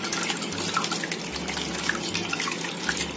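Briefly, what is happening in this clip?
Water from a small tabletop rock-style waterfall fountain falling steadily down its channel and splashing into the basin, a continuous trickling splash.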